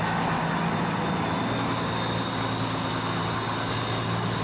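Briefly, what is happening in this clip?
Slow-moving parade vehicles rolling past, led by a semi-truck tractor whose diesel engine runs with a steady low hum as it passes close.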